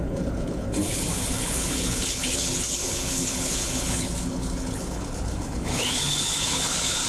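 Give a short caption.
Restroom faucet running water into the stainless sink, over the steady rumble of the moving M7 railcar.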